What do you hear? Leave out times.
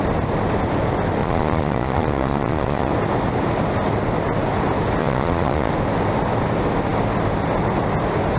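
Single-engine light aircraft's piston engine and propeller running steadily in level flight, mixed with heavy wind rush on a camera mounted outside on the wing.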